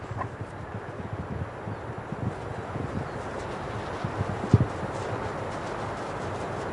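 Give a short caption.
Three 3-inch firework shells fused together and set off on the ground.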